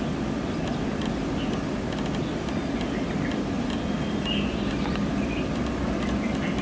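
Steady low background hum with scattered faint ticks, and a few faint high chirps about halfway through.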